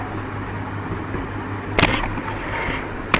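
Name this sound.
room noise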